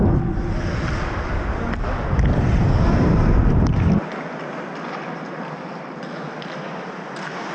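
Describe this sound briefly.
Ice hockey skating heard from a helmet-mounted camera: wind rumble on the microphone over the hiss of skate blades on ice, with a few sharp stick-and-puck clacks.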